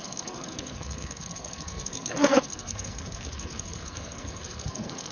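Insects chirring: a steady, high-pitched, rapidly pulsing buzz, with one brief pitched sound about halfway through.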